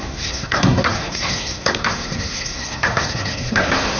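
Chalk writing on a blackboard: faint, irregular taps and short scrapes as the chalk strokes out words.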